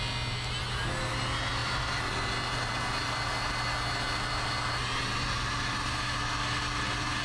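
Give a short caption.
A low steady hum.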